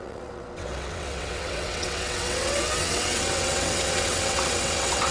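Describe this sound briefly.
Single-serve coffee machine brewing.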